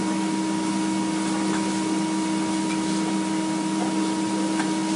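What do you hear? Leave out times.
Steady background hum made of several fixed tones over a faint even hiss, with nothing else standing out.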